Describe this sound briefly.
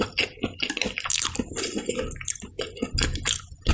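A person chewing fried champignon mushrooms with her mouth close to the microphone: soft wet mouth sounds broken by many sharp little clicks and crunches at an irregular pace.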